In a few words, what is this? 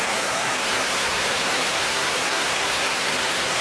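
stream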